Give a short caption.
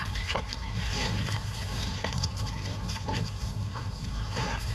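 Pigs eating eggs in grass: irregular crunching and cracking of eggshells as they chew, with snuffling and a few short grunts.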